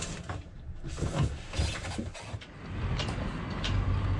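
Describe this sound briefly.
A few light knocks as a new thru-hull fitting is tapped into its hole for a dry fit.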